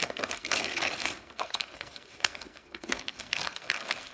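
Gift-wrapping paper and tissue paper being crumpled and pulled off a present by hand: a run of crackling and rustling, loudest about a second in.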